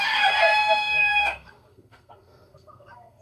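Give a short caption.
A rooster crowing loudly.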